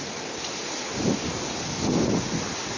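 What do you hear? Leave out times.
Wind buffeting the microphone in several gusts, over the quiet whoosh of two small 1 kW Windmax wind turbines spinning fast in a strong breeze.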